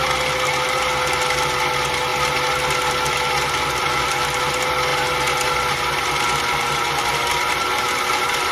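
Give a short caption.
Janome HD1000 sewing machine's motor running steadily, driving the bobbin winder as it fills a bobbin.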